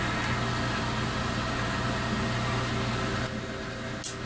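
Fans of a powered-up bench-test PC running, the power supply fan and CPU cooler fan giving a steady hum with a few steady tones. A single short, sharp click sounds near the end.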